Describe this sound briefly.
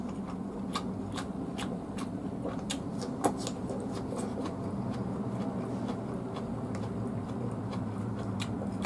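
A person eating cold ramen noodles with chopsticks: small clicks and chewing sounds.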